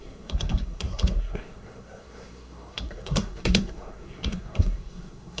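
Computer keyboard keys being typed in several short bursts of clicks, with pauses between.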